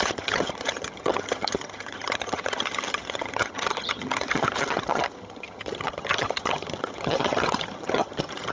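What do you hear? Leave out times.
Hands and tools working on a car's interior trim and fittings: a rapid, irregular run of clicks, knocks and scraping.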